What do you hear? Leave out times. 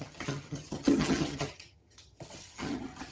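Packaging rustling and crinkling as a shipping box is opened and its contents unwrapped by hand, in two spells.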